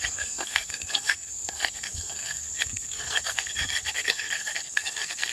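Pestle grinding in a mortar (ulekan and cobek), crushing rujak dressing, heard as a quick run of short scrapes and knocks over a steady high trill of crickets. A short falling voice-like sound near the end.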